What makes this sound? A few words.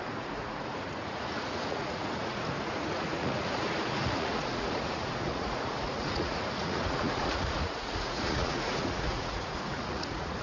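river rapids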